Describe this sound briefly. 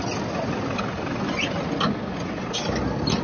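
City street traffic: a steady rumble of passing vehicles.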